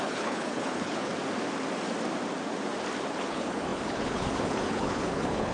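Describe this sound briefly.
Steady rush of river rapids, an even roar of white water.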